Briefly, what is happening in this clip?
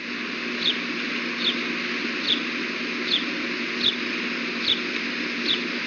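Osprey chirping.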